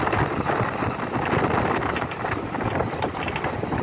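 Ride noise of an open-sided electric shuttle cart on the move: a steady rush of wind on the microphone over tyre rumble, with a few light clicks from about three seconds in.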